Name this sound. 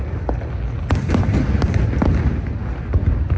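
fireworks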